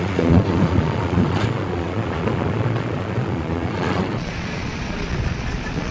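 Heavy rain pouring down in a strong windstorm, a dense steady rush with wind buffeting the microphone and a few knocks of things being blown about. The sound changes about four seconds in as a different rain-swept spot takes over.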